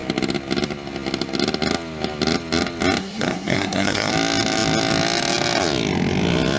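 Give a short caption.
Yamaha Blaster quad's two-stroke engine revving hard, its pitch sweeping up and down again and again, over the lower steady drone of a Ford 7.3 IDI diesel pickup.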